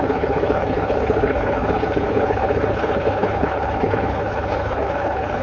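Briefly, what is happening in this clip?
8mm cine projector running steadily: a constant mechanical whirr with a steady hum tone and a fast, even flutter from the film transport.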